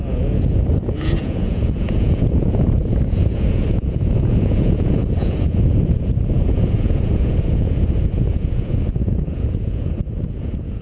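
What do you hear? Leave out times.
Wind rushing over the camera microphone in flight under a paraglider: a steady, loud, low rumbling buffet.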